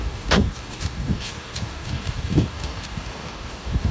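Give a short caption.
Footsteps of a person and a dog walking a dirt trail covered in dry fallen leaves.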